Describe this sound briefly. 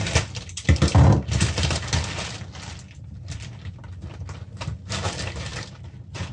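Plastic courier mailer bag crinkling and rustling as it is handled and cut open with scissors.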